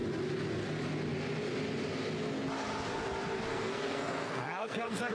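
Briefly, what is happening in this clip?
A pack of dirt-track stock cars racing at full throttle, their engines revving, rising and falling in pitch as the field runs through the turns and down the straights.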